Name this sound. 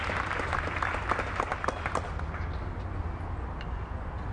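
crowd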